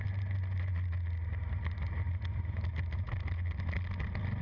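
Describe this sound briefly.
Suzuki SV650's V-twin engine running hard at race speed, its note fairly steady throughout, under heavy wind rush on the bike-mounted camera's microphone.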